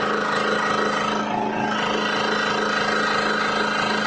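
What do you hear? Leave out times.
Variable-speed electric scroll saw running, its reciprocating blade cutting a small acrylic medal blank. A steady machine hum and buzz.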